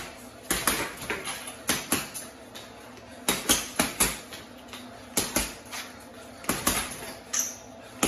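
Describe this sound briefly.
Punches landing on a 100-pound heavy bag: sharp thuds in quick combinations of two or three, with short pauses between.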